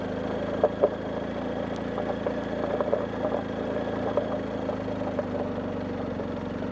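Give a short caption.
BMW R1250GS Adventure's boxer-twin engine running steadily at low revs as the motorcycle rolls along a dirt track. Scattered small clicks and knocks come from the rough surface.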